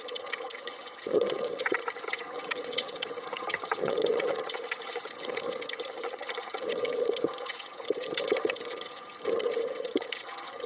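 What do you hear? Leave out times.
Underwater water noise picked up by a submerged camera: a constant fine crackle.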